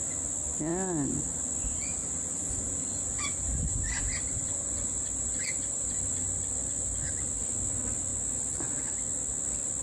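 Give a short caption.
Insects droning in a steady high-pitched chorus.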